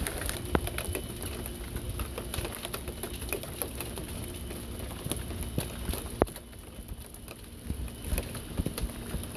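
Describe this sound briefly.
Heavy rain falling steadily, with sharp close drips and splats of drops on a surface near the microphone.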